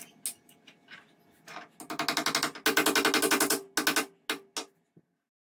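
Metal parts of a homemade aluminium sharpening jig clicking as they are handled and fitted together: a few scattered taps, then a quick even run of about ten clicks a second, then a few last clicks before it stops abruptly.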